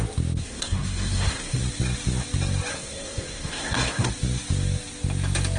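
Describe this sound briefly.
Minced chicken and vegetables sizzling in a hot metal frying pan as a metal spatula stirs and scrapes through them, with sharper clinks of the spatula against the pan.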